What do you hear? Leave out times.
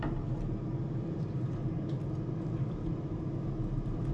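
Carving knife and fork scraping and clicking against a ceramic platter as a roast chicken is cut up, over the steady hum of an air fryer's fan running behind.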